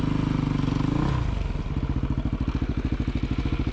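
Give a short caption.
Dirt bike's engine running.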